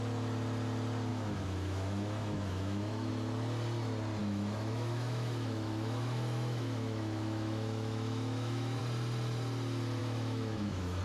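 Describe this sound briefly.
Freshly rebuilt, turbocharged Toyota 2JZ straight-six running on its first start after the rebuild, still cold.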